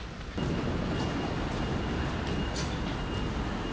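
Steady city street noise, a low traffic rumble and hiss, with a faint thin high tone coming and going.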